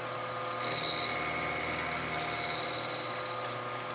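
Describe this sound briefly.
Milling machine spindle running as an end mill cuts around the ratchet of a stainless-steel Smith & Wesson Model 686 revolver cylinder.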